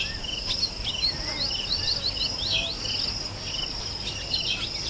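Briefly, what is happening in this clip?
Insect chorus in the bush: a steady high-pitched trilling, with many short, high chirps over it.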